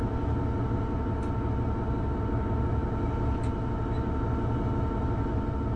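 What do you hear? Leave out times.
Class 66 diesel-electric freight locomotive heard from inside the cab while running, its two-stroke V12 engine giving a steady low rumble under a constant high whine, with a few scattered sharp clicks.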